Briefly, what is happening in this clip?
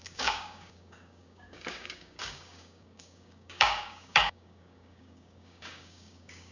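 A run of kitchen food-prep sounds: dry rice grains rustling as a hand scoops into a glass jar, a handheld can opener working around a can, and repeated clinks and clatters of utensils and dishes.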